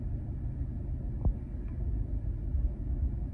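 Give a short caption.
Low steady rumble of a car engine idling.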